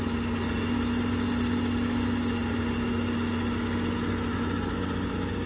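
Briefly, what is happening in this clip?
Diesel engine of heavy earthmoving machinery running steadily.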